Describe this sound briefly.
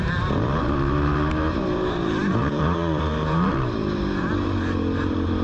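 ATV (quad) engine heard close up from on board, revving hard under racing throttle.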